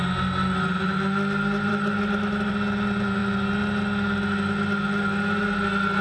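Electric motors and propellers of a multirotor drone, heard close from the camera mounted on it: a loud, steady whine whose pitch drifts slightly as the drone flies and turns.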